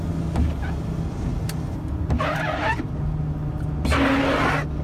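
Car road noise: a steady low rumble, with two short rushing swells about two and three and a half seconds in.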